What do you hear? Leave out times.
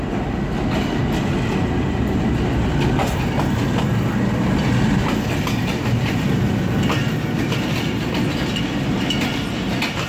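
Passenger train rolling past on the adjacent track, its wheels clattering over the rail joints and its coaches rattling.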